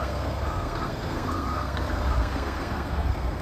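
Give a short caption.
Dodge Sprinter 3500 box truck's Mercedes-Benz diesel running as the truck manoeuvres.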